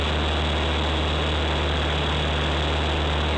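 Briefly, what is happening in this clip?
V912 mini electric RC helicopter's rotor and motor running in flight, heard from a camera mounted on its skids.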